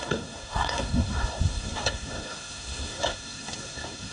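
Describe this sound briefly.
A German Shepherd gnawing a raw bone: irregular sharp cracks and crunches of teeth on bone.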